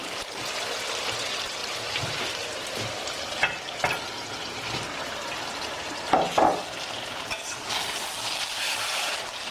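Biryani masala frying and sizzling steadily in hot oil in a steel pot. There are a few short, sharper sounds about three and a half, four, and six and a half seconds in as raw chicken pieces are added to the pot.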